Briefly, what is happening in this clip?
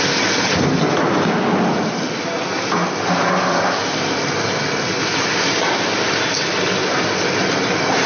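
Battered quail deep-frying in a large iron kadai of hot oil: a steady, even bubbling sizzle, with a few sharp clicks.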